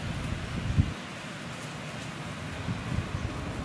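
Wind buffeting the microphone outdoors, a gusty low rumble over a steady hiss, with a brief low thump about half a second in.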